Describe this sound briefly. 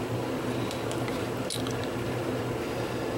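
Fine-tipped plastic squeeze bottle of liquid glue drawn in quick strokes across cardstock.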